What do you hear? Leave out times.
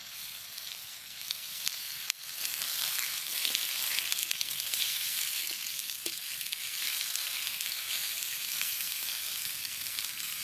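Bacon strips sizzling in a frying pan over an open wood fire, with a steady hiss and small pops.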